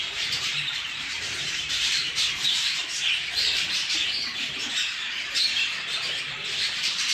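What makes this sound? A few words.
budgerigar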